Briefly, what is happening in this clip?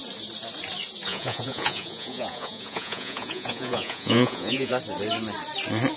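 A steady, high-pitched insect chorus that pulses in an even rhythm throughout, with people's voices talking underneath.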